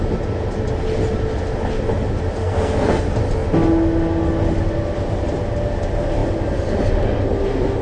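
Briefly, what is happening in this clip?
Train running: a steady heavy rumble with a few held tones that shift now and then.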